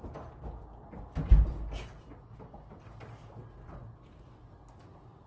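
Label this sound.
door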